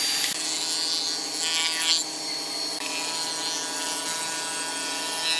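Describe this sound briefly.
Spindle moulder (wood shaper) running with a steady machine whine.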